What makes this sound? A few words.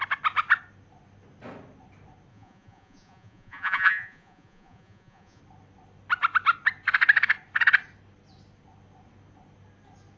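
bulbul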